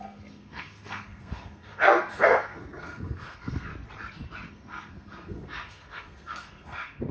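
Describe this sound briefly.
Pit bulls barking and yipping with some whimpering, in many short bursts.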